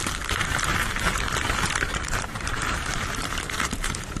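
Plastic leaves of two bunches of artificial flowers pressed and rubbed together: a dense, continuous run of tiny crackling clicks.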